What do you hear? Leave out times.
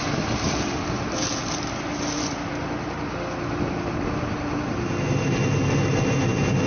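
John Deere combine with a Shelbourne stripper header working standing wheat: the engine and the header's machinery run steadily.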